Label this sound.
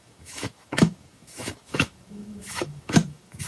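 trading cards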